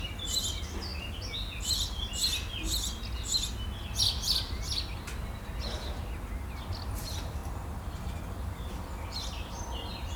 Maribor, Obrezna ulica - metalworkers
sound of a metal workshp at Obrezna ulica, hum of the city above river Drava.
(SD702 DPA4060)